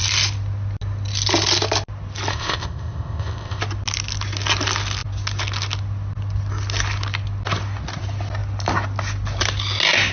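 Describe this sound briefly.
Packing sounds: plastic candy wrappers and shredded-paper box filler crinkling and rustling in irregular bursts as items are handled and packed into a small cardboard box.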